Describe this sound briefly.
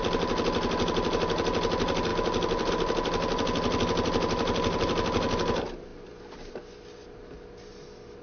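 Sewing machine running fast, stitching fabric-covered rope coils together.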